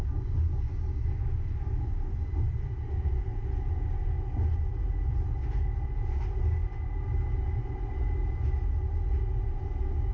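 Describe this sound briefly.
Uijeongbu light rail train, a rubber-tyred Siemens VAL 208, running.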